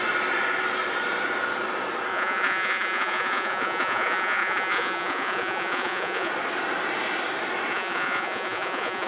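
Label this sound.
jet engine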